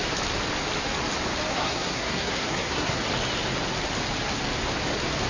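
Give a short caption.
Heavy rain falling steadily, a continuous hiss of drops on wet pavement.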